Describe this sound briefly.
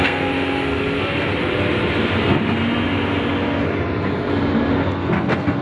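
Excavator-mounted jaw crusher bucket working on rock, over the steady hum of the excavator's engine and hydraulics.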